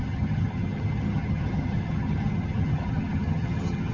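Steady low hum of a running kitchen appliance, with a faint sprinkle of salt falling into the pot of water near the end.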